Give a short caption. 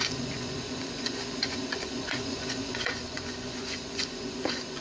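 Hand brush sweeping crumbled rotten wood across an aluminium door threshold: scattered light clicks and taps of debris on metal.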